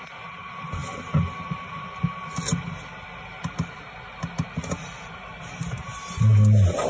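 Scattered light clicks of a laptop keyboard and trackpad being used, over a faint steady hiss. A short low hum lasting under half a second near the end is the loudest sound, followed by a brief rustle.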